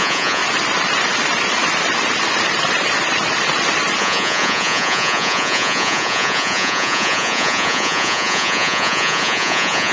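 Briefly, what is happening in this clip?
Small waterfall: thin streams of water falling over a rock ledge and splashing onto rock and into shallow water, a steady, unbroken rush.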